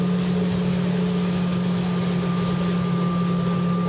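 Motorboat engine running steadily at speed while towing inflatable tubes, a constant low hum with rushing wind and water behind it.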